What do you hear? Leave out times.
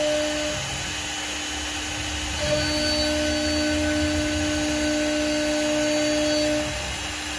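CNC wood lathe machining a spinning wooden column with its high-speed planer cutterhead: a steady pitched machine whine with wood-cutting noise.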